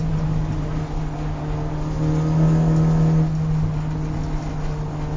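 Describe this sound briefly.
In-cabin sound of the Honda Civic Type R CNF-R race car's turbocharged 2.0-litre four-cylinder engine running hard at high revs on track.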